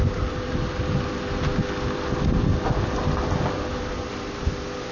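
Vigas wood-gasification boiler's fan running with a steady hum over an uneven low rumble, drawing the fire after the firebox has been shut.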